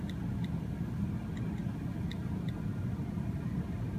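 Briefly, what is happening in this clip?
A car's engine idling, a steady low rumble heard from inside the cabin, with a few faint high ticks.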